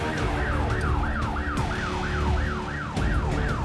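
Fire-brigade ambulance siren sounding a fast repeating wail, each sweep falling in pitch, about three a second, over a low rumble of traffic.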